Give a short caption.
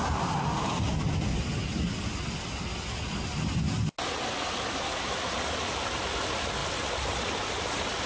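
Muddy floodwater rushing and splashing over rocks down a rocky gully after heavy rain, a steady rush of water.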